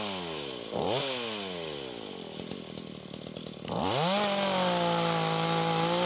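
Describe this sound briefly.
Chainsaw cutting wood at high revs.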